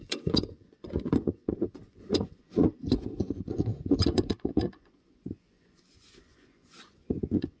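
Half-inch-drive ratchet with a 14 mm socket tightening the AC belt tensioner pulley bolt: a run of irregular metallic clicks and clanks that stops about four and a half seconds in, then a louder metallic clatter near the end.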